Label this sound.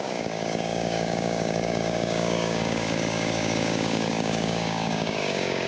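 chainsaw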